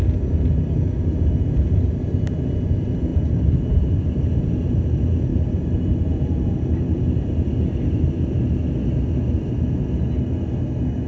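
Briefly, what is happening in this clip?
Cabin noise of an Embraer ERJ-145 regional jet on its takeoff roll. The steady low rumble comes from its two rear-mounted Rolls-Royce AE 3007 turbofans at takeoff thrust and from the wheels on the runway, with a few faint knocks.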